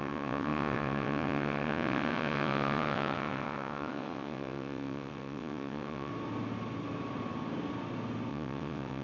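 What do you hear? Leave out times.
Engine of a bomb-loading lift truck running steadily under the bomber, with a regular pulsing throb.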